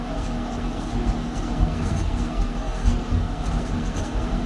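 Felt-tip marker writing words on paper in faint, short strokes.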